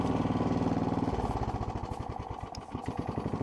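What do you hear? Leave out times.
Go-kart's small engine running close to the microphone while the kart is driven, its pitch shifting a few times with the throttle.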